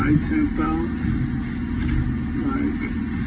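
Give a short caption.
Steady low drone of mechanical-room machinery such as pumps running.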